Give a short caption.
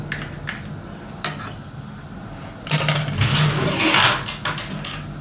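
Kitchen handling sounds: an egg tapped and cracked with a knife into a ceramic bowl, with clinks and knocks of dishes and utensils on the counter.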